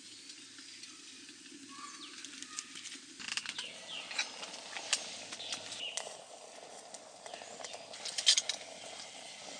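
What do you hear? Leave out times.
Camp cooking sounds: metal pan, plate and utensils clinking and knocking.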